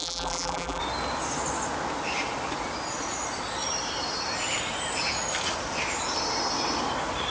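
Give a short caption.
Outdoor ambience of many birds chirping and calling over a steady background noise.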